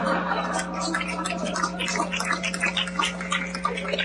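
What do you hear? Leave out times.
Small club audience laughing.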